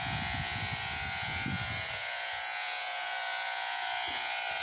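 Electric hair clipper running with a steady buzz as it cuts an elderly man's hair.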